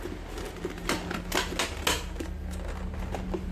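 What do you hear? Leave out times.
Hands handling product packaging: scattered clicks and taps from a clear plastic tray and a boxed accessory insert, with crinkling of plastic bags and rustling of a cardboard carton.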